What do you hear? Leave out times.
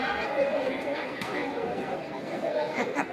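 A crowd chattering: many voices talking and calling out over one another at once, with no single speaker standing out.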